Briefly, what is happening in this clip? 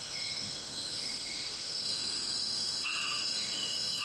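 Night rainforest chorus: steady, high-pitched insect trilling.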